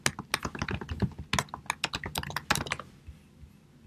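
Typing on a computer keyboard: a quick run of about fifteen keystrokes that stops about three seconds in.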